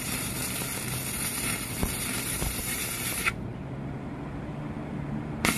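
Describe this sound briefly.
Electric arc welding on square steel tubing: a loud, steady crackling hiss in three runs.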